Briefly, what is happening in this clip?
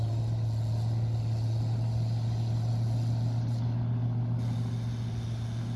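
Heavy diesel engines of a wheel loader driving a Tenco snow-blower attachment while it loads snow into a dump truck: a loud, steady engine drone.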